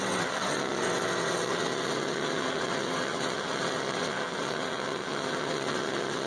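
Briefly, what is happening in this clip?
Small 50cc ATV engine held at high revs in a chained burnout, rear tires spinning in place on wet ground.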